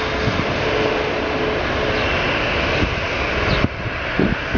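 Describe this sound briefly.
Emirates Boeing 777's twin jet engines on final approach and landing.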